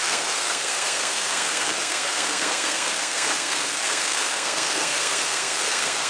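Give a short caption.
Waterfall spilling onto rocks and a shallow pool, a steady rushing hiss.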